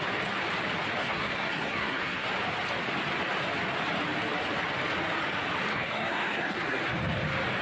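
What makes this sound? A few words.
rain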